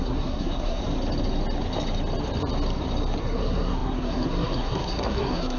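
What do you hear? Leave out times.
A front loader with a Yuchai diesel engine running and driving, with a steady clattering rattle that the owner puts down to the driveshaft (cardan).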